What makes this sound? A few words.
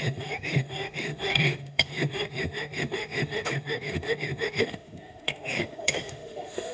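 rod on stone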